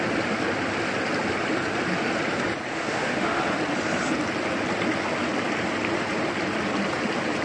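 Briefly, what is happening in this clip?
Steady rushing of a stream.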